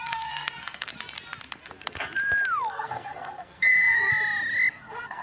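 A referee's whistle blown once, a steady high note about a second long midway, signalling a stop in play. It is the loudest sound here; before it come scattered shouts from the sideline.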